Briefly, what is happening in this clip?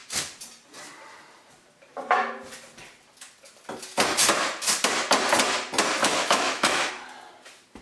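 Hammer striking the edge of an 8-inch sheet-metal stove pipe to drive it into the chimney opening. A few separate blows come first.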